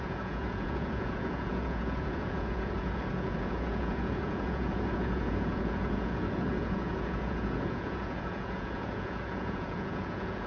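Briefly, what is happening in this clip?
Steady engine and road noise of a heavy truck hauling an oversize load under way.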